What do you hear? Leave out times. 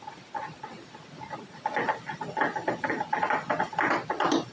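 Spin-on oil filter of a Mercury 40 hp four-stroke outboard being unscrewed by hand through a rag.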